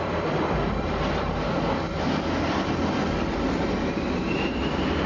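Jet airliner engines during a low pass: a steady rushing engine noise, with a faint rising whine near the end.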